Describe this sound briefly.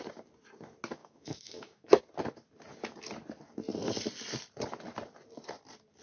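Toy packaging of card and plastic being handled and pried at to free the toy: irregular crinkling, rustling and scraping.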